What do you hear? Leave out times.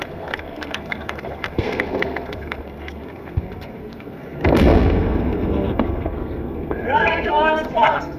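Distant ordnance detonations.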